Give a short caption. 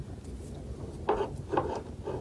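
Amethyst crystal points being set down and slid into place on a crystal grid: several faint, short scrapes of stone on the surface, scattered with pauses between them.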